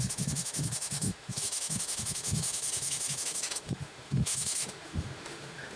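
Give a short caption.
Sandpaper rubbed briskly by hand over a wooden knife handle in rapid back-and-forth strokes.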